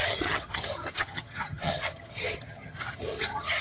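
Scuffing, rustling and scattered clicks of people shifting about and kneeling down on the ground, with handling noise on the phone microphone.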